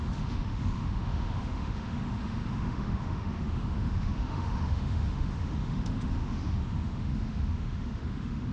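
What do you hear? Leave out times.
Wind buffeting the microphone: a steady, uneven low rumble, with a few faint clicks.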